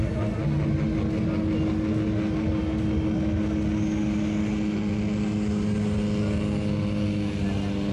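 Diesel pulling tractor's engine running steadily at the start line before a pull, with a high whine that climbs steadily from about halfway through.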